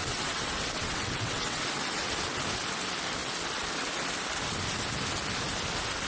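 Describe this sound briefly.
Heavy rain pouring down onto a flooded street, a dense steady hiss of a cloudburst.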